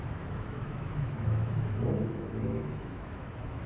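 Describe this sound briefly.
Road traffic on a busy city street: cars and other vehicles passing close by with a steady rumble of engines and tyres.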